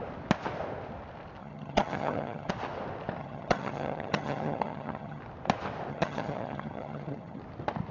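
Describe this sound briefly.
Many fireworks and firecrackers going off at once across the neighbourhoods.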